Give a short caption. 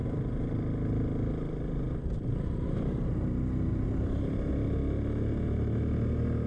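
Motorcycle engine running while the bike is ridden.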